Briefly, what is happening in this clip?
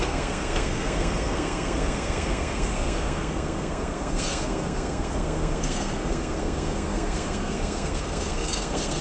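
Awam Express passenger train rolling along the track, a steady rumble of the carriages heard from on board.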